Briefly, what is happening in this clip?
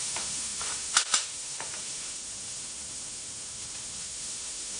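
Egg and chopped vegetables sizzling on a hot flat griddle.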